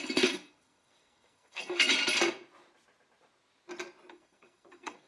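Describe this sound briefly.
Old steel bar clamps with wooden handles being set and tightened over wooden blocks.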